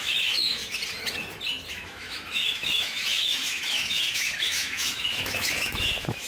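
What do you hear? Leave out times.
A flock of budgerigars chattering and chirping continuously, with wings fluttering as birds flap around the cage.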